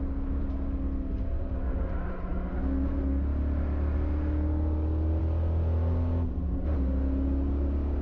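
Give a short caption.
Chevrolet Caprice's LT1 V8 heard from inside the cabin, pulling hard under load on a road course. Its pitch climbs and holds as it accelerates between corners.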